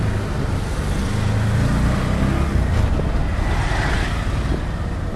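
Auto-rickshaw (tuk-tuk) engine running steadily under way, a loud low rumble with road and wind noise, heard from inside the open passenger cab.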